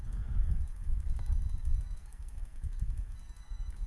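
Low, uneven background rumble with a faint single click about one and a half seconds in.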